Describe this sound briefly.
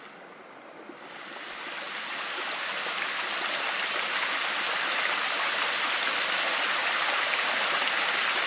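Shallow, clear upstream river rushing and splashing over boulders in a small cascade into a pool: a steady babble of running water.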